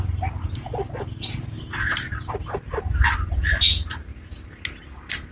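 Knife whittling a wooden slingshot handle: scattered scraping strokes and clicks of the blade on the wood, with two sharp clicks near the end. Short animal calls sound faintly in the background.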